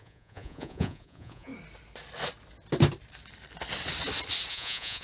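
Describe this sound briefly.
A few sharp metallic clicks as a Zippo lighter is handled.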